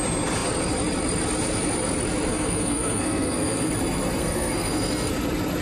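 Minute Key kiosk's key-cutting machine running, a steady mechanical noise with faint steady tones.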